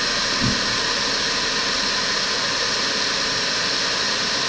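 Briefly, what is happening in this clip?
Hakko FR-810B hot air rework station in cool-down mode: its internal pump keeps blowing air through the handpiece nozzle to cool the heating element after heating has been cancelled, giving a steady hiss.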